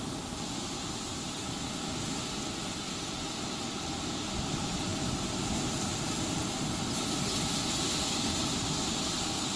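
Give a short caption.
Ocean surf breaking and washing up the sand.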